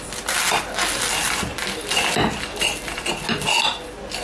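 Knife cutting through a toasted sandwich, the blade scraping and clicking against a ceramic plate, with a sharper knock about two and a half seconds in.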